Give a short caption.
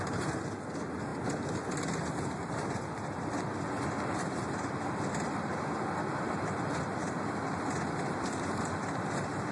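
Interior ride noise of a moving transit bus: steady engine and road rumble.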